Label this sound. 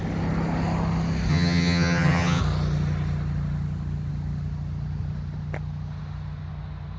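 car engine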